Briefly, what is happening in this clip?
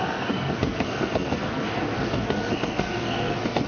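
Red Meitetsu electric train passing over a level crossing.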